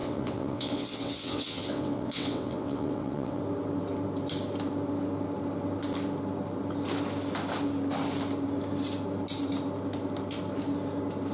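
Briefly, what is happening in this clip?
Camp cot poles and plastic leg clips clicking and clinking as they are handled, laid down and fitted together.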